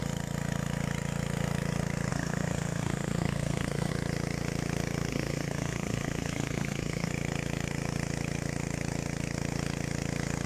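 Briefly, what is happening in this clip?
Walk-behind motor hoe with a small vertical-shaft petrol engine running steadily under load as its rotary tines churn through dry soil.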